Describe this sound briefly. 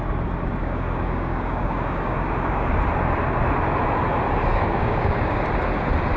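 Pickup truck driving on a road.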